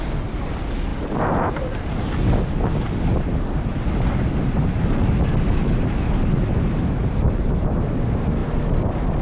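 Heavy wind noise buffeting the microphone at speed over a steady low rumble from skate wheels rolling on asphalt.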